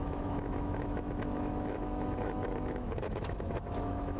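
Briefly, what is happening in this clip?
Rally car engine heard from inside the cabin at full effort, revving up, dropping sharply at a gear change and holding high revs.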